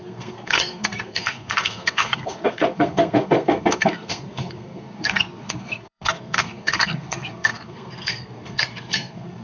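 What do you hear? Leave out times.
Metal spoon clinking and scraping against a ceramic bowl and a glass bowl as minced onion and mayonnaise are spooned into flaked tuna.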